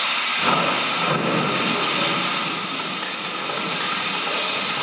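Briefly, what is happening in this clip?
A loud, steady hissing noise.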